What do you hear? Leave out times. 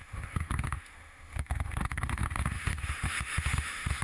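Wind buffeting the microphone of a skier's body-mounted camera during a fast downhill run, in irregular low gusts, mixed with the hiss and scrape of skis on snow.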